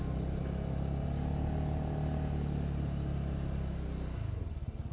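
Motorbike engine running steadily under way, then dropping in revs about four and a half seconds in and settling to a low, pulsing idle as the bike slows.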